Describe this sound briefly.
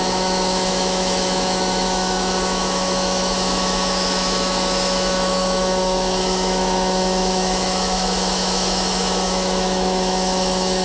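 Spray-booth ventilation running with a steady hum, under the hiss of a compressed-air gravity-feed paint spray gun spraying a car body.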